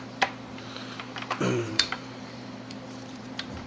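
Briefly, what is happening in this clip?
Scattered light clicks and taps of a screwdriver and small plug parts being handled while a replacement three-prong plug is fitted to a cord.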